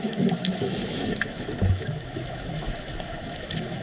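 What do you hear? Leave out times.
Underwater sound picked up by a dive camera.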